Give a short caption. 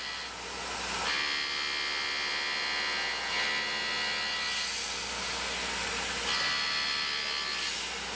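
Tormach PCNC 1100 mill spindle running steadily while a custom tool-steel thread-milling form tool cuts an aluminium part.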